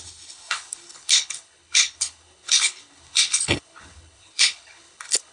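Kitchen knife slicing through crisp, raw bottle gourd (lauki) held in the hand, each cut a sharp crisp snap, about one to two a second at an uneven pace.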